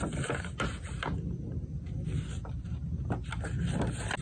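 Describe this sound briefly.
Small scissors snipping around paper flower stickers: irregular sharp snips and clicks, with short rustles of paper being handled and slid on the table.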